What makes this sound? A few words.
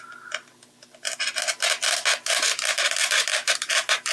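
knife cutting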